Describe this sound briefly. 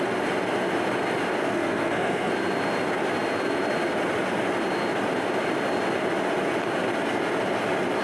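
Steady cockpit noise of an Embraer Phenom 100 climbing after takeoff: an even rush of airflow and the running of its twin Pratt & Whitney PW617F turbofans, with a thin high whine held at one pitch.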